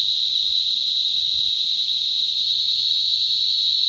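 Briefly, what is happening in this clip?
Cicadas calling in chorus: a steady, unbroken high-pitched drone.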